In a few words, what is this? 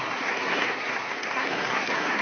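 audience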